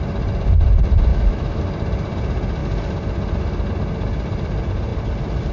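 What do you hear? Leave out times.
Outdoor ambience: a steady low rumble with a few irregular, stronger low-pitched surges.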